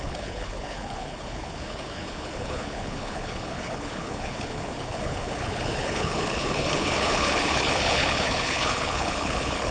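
Vintage Sóller electric tram approaching on its street track. Its running noise grows louder and brighter from about five and a half seconds in as it draws near.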